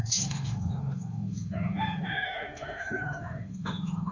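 A rooster crows once in the background, a long call starting about one and a half seconds in, over a steady low hum. A single sharp click near the start is the loudest moment.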